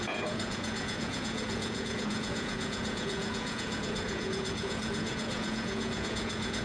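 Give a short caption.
Steady mechanical whirring of café coffee-making machinery as a barista prepares the drinks.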